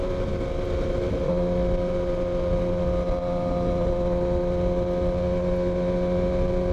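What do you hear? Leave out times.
Dyno-tuned Kawasaki sport bike engine pulling up through the revs.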